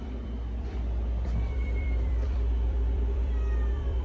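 A steady low hum, swelling slightly over the first second, with two faint, short, high squeaks that fall in pitch, one about halfway through and one near the end.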